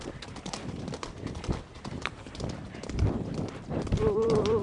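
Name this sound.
horse hooves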